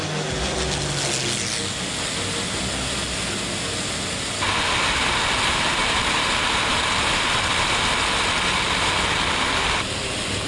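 Onboard sound of warbird piston engines in formation flight: the Corsair's Pratt & Whitney R-2800 radial drones with wind rush in the cockpit. From about four seconds in, the sound cuts to a louder, harsher rush of wind and engine noise from a camera on the P-38 Lightning, between its Allison V-12s. It switches back to the quieter cockpit drone near the end.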